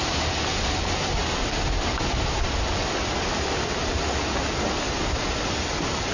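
Steady outdoor hiss with an uneven low rumble underneath, typical of wind on a camcorder microphone, and a faint brief chirp about two seconds in.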